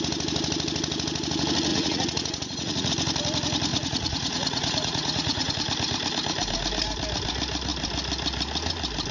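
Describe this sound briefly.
Small hand-cranked irrigation water-pump engine being started.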